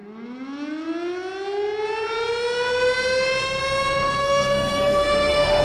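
A siren-like wail winding up from silence, rising steadily in pitch and growing louder over the first few seconds, then holding nearly level.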